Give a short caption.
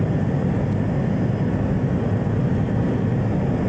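Engine and propeller drone of a small propeller aircraft heard from inside the cabin.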